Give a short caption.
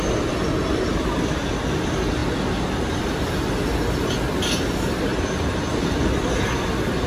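Kawasaki R211A subway car running between stations, heard from inside the car: a steady rumble of wheels on the rails and running gear, with a few brief clicks.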